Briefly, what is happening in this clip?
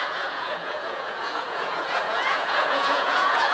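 A live audience laughing hard and at length, many voices at once in a hall.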